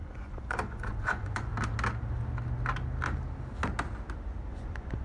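A calico cat's claws clicking and catching on a door's screen mesh as she climbs it: an irregular run of sharp ticks, thickest from about one to four seconds in.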